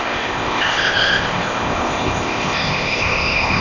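City street traffic noise, a steady wash of road sound, with a vehicle's engine growing louder from about a second in. A few faint high-pitched tones sound over it.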